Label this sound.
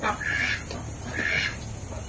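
fowl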